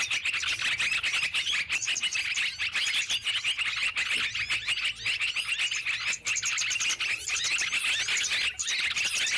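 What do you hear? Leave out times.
Yellow-vented bulbuls calling and chattering continuously in a dense chorus of overlapping bubbly calls: a bird-lure track for catching this species.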